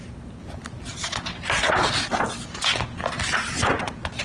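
Paper pages of a coloring book being turned and handled: several rustling swishes with small clicks, starting about a second in.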